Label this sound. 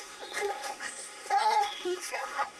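child voice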